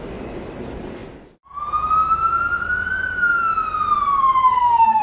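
Steady rumble of subway-station noise, cut off abruptly about a second in, followed by an emergency vehicle's wailing siren: one slow rise and fall in pitch, beginning to rise again near the end.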